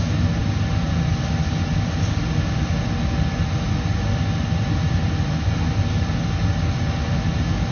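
Steady low rumble of kitchen fans and ventilation running, with a faint steady hum in it.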